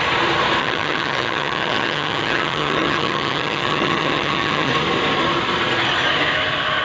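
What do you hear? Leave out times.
Homemade line-boring machine running steadily, its motor and gearbox turning a boring bar that cuts through a steel pivot bore on a JCB loader. The sound is a continuous mechanical whine and clatter.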